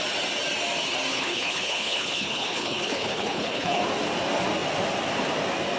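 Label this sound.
steam locomotive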